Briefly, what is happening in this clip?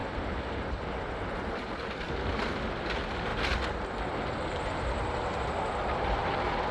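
Steady running noise of a PATH train under way.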